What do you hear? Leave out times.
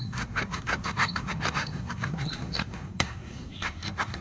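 Hoku knife's stone flake blade sawing through thick tanned deer hide with the hair on.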